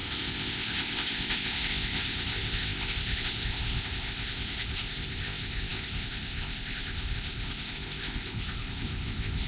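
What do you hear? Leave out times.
Steady rushing hiss of water running behind the ice of a frozen waterfall.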